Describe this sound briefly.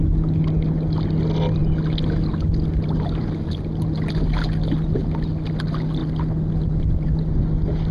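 Small sailboat under way: water rushing and lapping along a Sunfish's hull, with wind buffeting the microphone.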